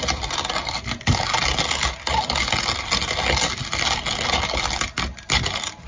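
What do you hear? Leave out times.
Hand-cranked wooden box coffee mill grinding whole coffee beans: a continuous gritty crunching and rattling as the crank turns, stopping briefly a few times.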